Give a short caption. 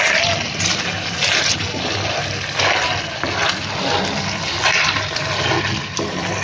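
Thick, cooked-down tomato sauce bubbling in an iron pan while a wooden spatula stirs and scrapes it.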